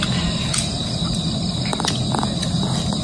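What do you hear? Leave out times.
Crickets chirring in one steady high tone, with scattered small clicks and a low steady hum underneath.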